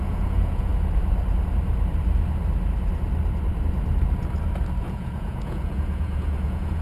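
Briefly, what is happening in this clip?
Truck driving along a sandy dirt trail, heard from inside the cab: a steady low engine and tyre rumble.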